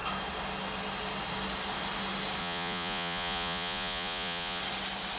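Pancake batter sizzling as it is poured into a hot frying pan: the hiss comes in suddenly about half a second in and holds steady, over a low steady hum.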